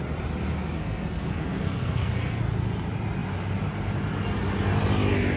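Road traffic passing close by on a bridge roadway. One vehicle goes by about one and a half seconds in, and a louder one with an engine hum passes near the end.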